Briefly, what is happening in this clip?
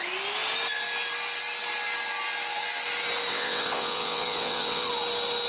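Sliding mitre saw cutting a laminate floorboard.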